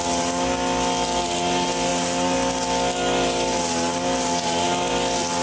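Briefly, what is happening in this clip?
Two-stroke brush cutter with a nylon-cord head revving up to full throttle and running steadily while cutting grass.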